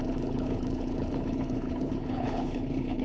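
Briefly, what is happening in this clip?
Boat's outboard motor running steadily at trolling speed, a constant low drone with a steady hum.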